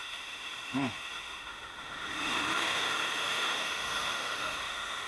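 A vehicle engine revs up about two seconds in, then runs steadily.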